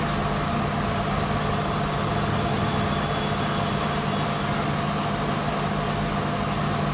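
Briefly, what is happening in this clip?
A steady machine hum with a low drone and a few constant tones, unchanging throughout.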